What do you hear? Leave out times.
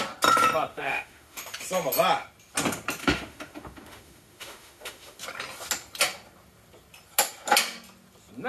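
Hammer blows on a metal transmission adapter clamped in a bench vise.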